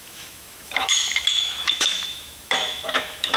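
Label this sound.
milling machine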